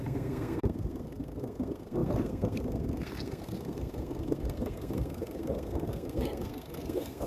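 Small outboard motor on an inflatable dinghy running at low speed, under an uneven low rumble of wind and water.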